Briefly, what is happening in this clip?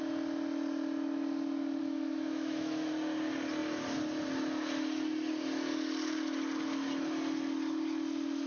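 Taylor Made twin-turbo V16 engine in a Mack drag truck held at steady high revs during a burnout: one loud, constant, whistle-like engine note that hardly changes pitch. The spinning rear tyres add a hiss over it.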